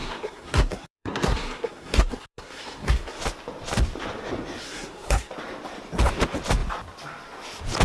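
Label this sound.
impacts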